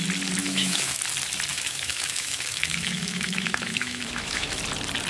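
Beef liver frying in hot oil in a cauldron: a steady dense sizzle full of small crackling pops.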